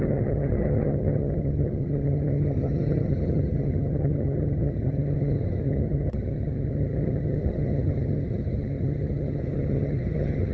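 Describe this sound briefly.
Wind buffeting a bicycle-mounted camera's microphone over road and traffic noise while cycling.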